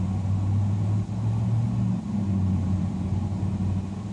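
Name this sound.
vehicle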